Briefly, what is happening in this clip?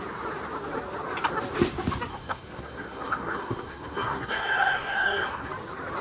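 A large flock of free-range chickens clucking as they crowd in to feed.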